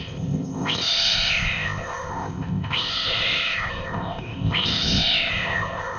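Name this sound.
cat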